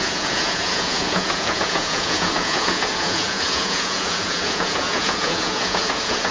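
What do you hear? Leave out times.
A steam-hauled passenger train running by with a steady hiss and rumble of steam and wheels.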